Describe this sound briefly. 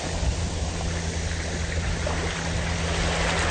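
Small waves washing up over a sandy beach and draining back.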